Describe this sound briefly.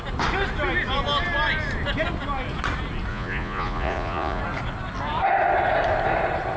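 Players' voices calling and shouting across a softball field, with a few sharp knocks.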